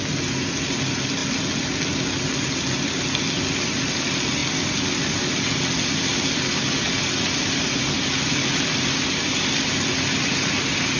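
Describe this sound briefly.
Steady whir and hum of a countertop air fryer's fan running, with chicken, peppers and onion sizzling in a frying pan beneath it.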